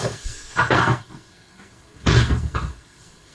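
Kitchen cupboard being opened and shut: three separate knocks and bangs, the loudest about two seconds in.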